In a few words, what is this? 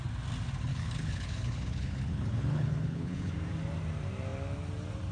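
car engine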